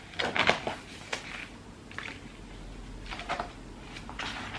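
Rustling and scraping of a hardback book being slid against its clear plastic sleeve and card packaging, a handful of short rustles a second or so apart.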